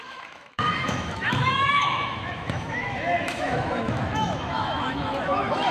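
Indoor basketball game sound: a basketball bouncing on the hardwood gym floor, sneakers squeaking and players' and spectators' voices. The sound fades out and then cuts back in sharply about half a second in.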